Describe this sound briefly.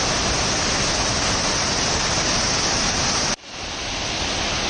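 Loud, steady rush of a large waterfall pouring over rock, heard in several takes that each cut off abruptly.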